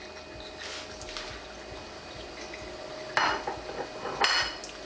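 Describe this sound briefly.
Plate and dishes clinking as they are handled and set down on a kitchen counter.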